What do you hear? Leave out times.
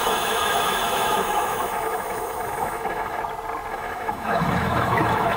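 Scuba diver breathing through a regulator underwater.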